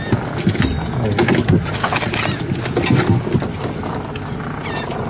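Live shrimp and small fish clicking and pattering in a culling box as hands sort through the catch, a steady run of short irregular clicks.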